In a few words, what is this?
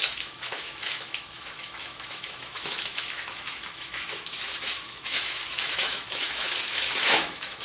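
plastic bag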